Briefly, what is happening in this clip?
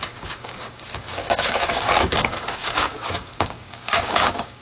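Fiber tape and melted, burnt foam being torn and peeled by hand from a fire-damaged foam flying wing. Irregular ripping and crackling in short bursts, with brief pauses.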